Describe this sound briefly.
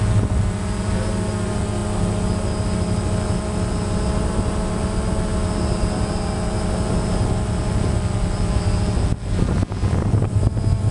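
DJI Phantom quadcopter's motors and propellers whining steadily as heard from the drone itself, the pitch wavering slightly as it flies.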